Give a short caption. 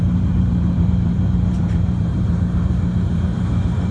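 Basement furnace running.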